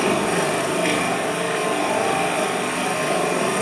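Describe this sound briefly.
Fountain water falling and splashing into a basin: a steady, dense rush of water.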